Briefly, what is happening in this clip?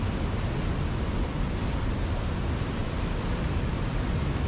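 Steady rush of whitewater: a mountain river's rapids and waterfall pouring over boulders, a dense, even roar with plenty of low rumble.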